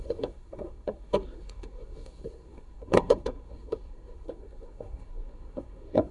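A hand screwdriver slowly undoing a screw in plastic car interior trim, with irregular small clicks and knocks as the tool works; the loudest knock comes about halfway through.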